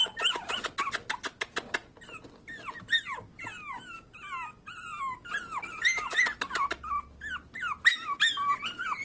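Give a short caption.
A litter of Pomeranian puppies whimpering and yipping: many high-pitched squeaky cries that bend up and down in pitch, coming in quick overlapping runs, with scattered clicks among them.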